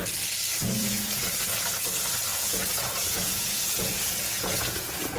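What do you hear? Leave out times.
Kitchen tap running into a pressure cooker, filling it over cracked wheat and urad dal while a hand swirls the grains to wash them.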